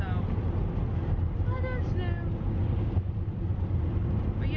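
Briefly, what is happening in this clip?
Steady low road and engine drone inside a moving minivan's cabin, under ongoing conversation.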